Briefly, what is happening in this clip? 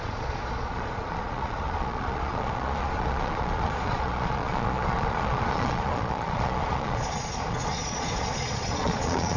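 British Rail Class 45 'Peak' diesel locomotive 45108, its Sulzer twin-bank 12-cylinder engine working as it approaches hauling passenger coaches, growing steadily louder as it draws near.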